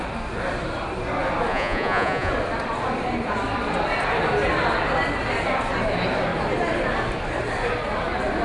宜蘭觀光酒廠, Yilan City - in the Tourist shopping
in the Tourist shopping, Many tourists
Sony PCM D50+ Soundman OKM II
Yilan County, Taiwan, 5 July 2014